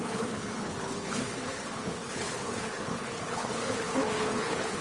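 A flying insect buzzing, its hum wavering slightly in pitch, with a brief louder moment about four seconds in.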